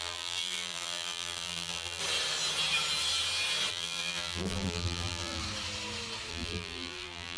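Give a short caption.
Angle grinder cutting through a seized steel bolt on a steel deck hatch.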